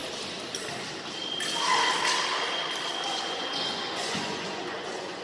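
A fencing scoring machine gives a steady high beep, starting about a second in and lasting about two and a half seconds, marking a registered hit. Scuffing footwork and knocks on the piste sound under hall noise.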